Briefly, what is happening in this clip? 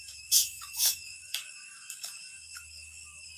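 Crickets chirring steadily at several high pitches, over a low steady hum. Small scattered clicks and taps.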